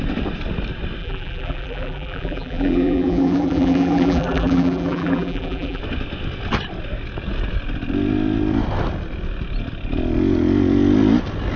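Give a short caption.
Off-road dirt bike engine revving up and down over and over as the rider works the throttle along a tight trail, with a few sharp knocks along the way.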